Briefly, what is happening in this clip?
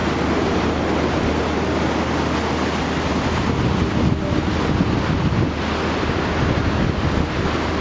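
Fast-flowing open water of the Zanskar River rushing past the ice shelf: a loud, steady rush of churning water.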